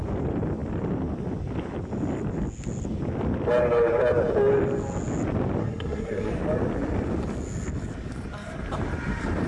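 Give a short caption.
Wind buffeting the microphone as a steady low rumble.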